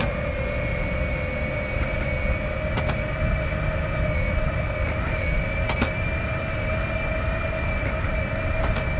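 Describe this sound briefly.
Electric skateboard motors whining at a steady pitch while cruising, over a low rumble of wheels rolling on concrete.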